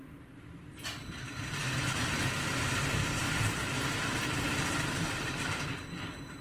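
Automated multi-storey car park machinery running. A sharp clack comes about a second in, then a loud steady rush of motor and mechanism noise lasts about four seconds and dies away, leaving a thin high whine.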